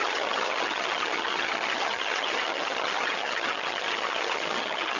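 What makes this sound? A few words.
running water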